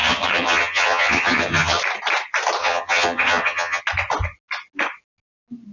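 A few people clapping by hand. The claps are dense at first, then thin out and stop about five seconds in.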